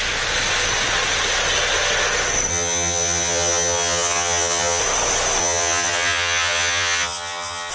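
Electric grinder working stone: a steady high whine over a gritty grinding noise, which cuts off abruptly about seven seconds in.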